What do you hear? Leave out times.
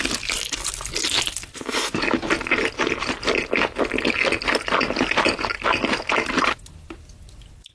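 Eating sounds.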